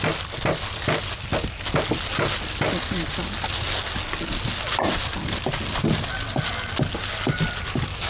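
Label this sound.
food preparation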